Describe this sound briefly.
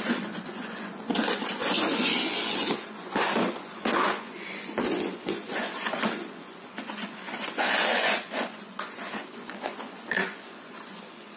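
Cardboard box and packaging being handled and opened.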